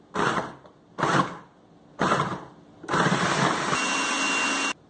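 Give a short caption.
Coconut water trickling faintly from a young coconut into a food processor.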